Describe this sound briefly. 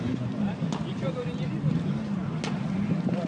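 Indistinct chatter of people talking.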